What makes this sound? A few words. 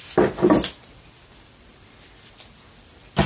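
masking tape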